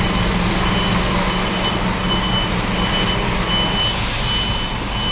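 Scania R-series truck's reversing alarm sounding a steady run of high beeps over the diesel engine running, with a short hiss about three and a half seconds in.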